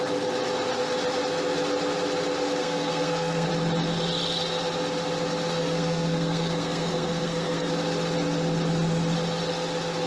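Hobby lathe running with a 12 mm end mill in the chuck, milling a deep 7–8 mm cut in a workpiece held in a vice on the vertical slide: a steady motor whine, joined by a lower, steady cutting hum from about three seconds in until near the end. The cut is smooth, 'like butter'.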